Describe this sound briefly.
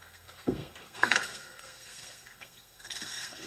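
Young kittens mewing as they play, with a few scattered thumps and clatters.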